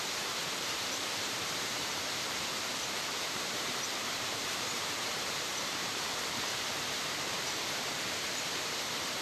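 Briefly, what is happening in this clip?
Steady, even rushing of a large waterfall.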